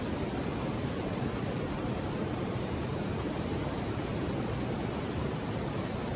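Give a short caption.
Glacial meltwater torrent rushing through a narrow rock gorge: a loud, steady roar of whitewater.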